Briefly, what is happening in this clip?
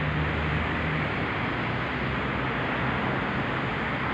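Steady road traffic noise from cars and buses passing at a city intersection.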